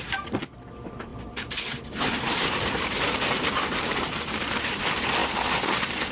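Sheet of aluminum foil being folded and crimped by hand into a packet, crinkling: a few separate crackles at first, then from about two seconds in a continuous dense crinkling.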